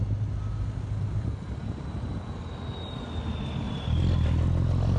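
Volvo F16 tanker tractor's diesel engine running as the truck turns slowly, rising clearly louder about four seconds in as it pulls away, with a faint high whine above it.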